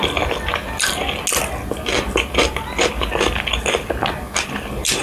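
A person chewing food close to the microphone: irregular crunches and wet mouth clicks, the loudest about a second in.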